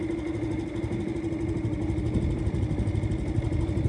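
A boat's motor running steadily, a constant hum over a low rumble.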